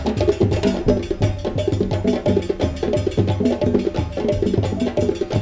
Parc de la Villette, Avenue Jean Jaurès, Paris, France - Parc de la Villette 2
recorded w/ Zoom H4n